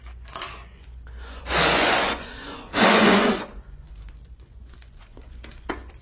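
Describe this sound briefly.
A condom wrapper being torn open.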